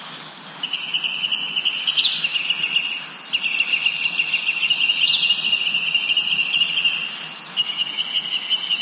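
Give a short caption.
A chorus of small birds singing: short high chirps repeated over and over, over long, steady high trills.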